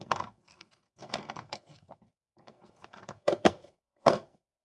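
Small plastic re-inker bottles knocking and clattering in a plastic storage case, then the case's lid pressed shut with a few sharp plastic snaps about two-thirds of the way through.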